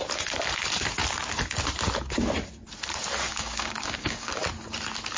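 Thin white foam packaging wrap crinkling and rustling as a parcel is unwrapped by hand. The crackling is dense for about three seconds, breaks off briefly, then goes on as scattered crinkles.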